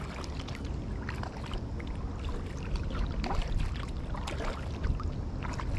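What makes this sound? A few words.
kayak paddling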